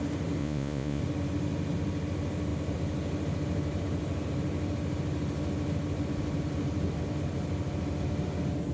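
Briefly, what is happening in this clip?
Dennis Trident double-decker bus's diesel engine heard from the upper deck. It idles.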